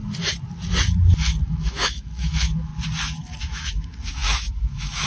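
Brown kinetic sand mixed with white instant snow being pressed and scraped with a rounded wooden pestle, giving a run of soft crunching, grainy strokes, about two a second.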